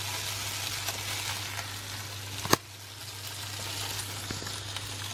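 Diced beef sizzling as it fries in a pan, over a steady low hum. One sharp click about two and a half seconds in, after which the sizzle is briefly softer.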